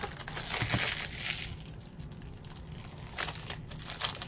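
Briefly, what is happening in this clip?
Foil trading-card pack wrappers crinkling and tearing as packs are ripped open, with the cards inside handled and stacked, in a steady run of short crackling bursts.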